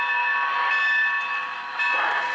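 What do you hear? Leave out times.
Steam whistle effect from the sound system of an O-gauge model Hiawatha 4-4-2 steam locomotive.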